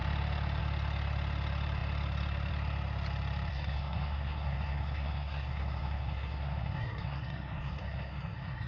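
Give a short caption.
A John Deere 2550 tractor's four-cylinder diesel engine idling steadily.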